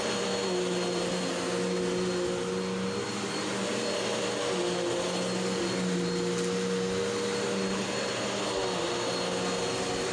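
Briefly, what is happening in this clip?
Bissell CleanView OnePass 9595A multi-cyclonic upright vacuum running on carpet, with a steady motor whine.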